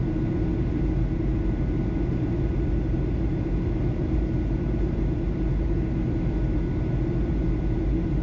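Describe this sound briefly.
Steady cabin noise of a Boeing 737-800 in flight, heard from a window seat by the wing: a constant low rumble of the CFM56-7B turbofan engines and airflow, with a faint steady high whine on top.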